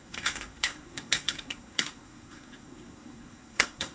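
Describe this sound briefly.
Light, irregular clicks and taps of small nail art tools being handled and put back among the kit's contents, with a short lull before a last couple of clicks.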